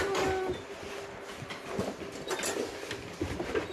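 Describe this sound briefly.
Wire dog crate door being unlatched and opened, its metal grille rattling and clanking in a string of sharp clicks and knocks.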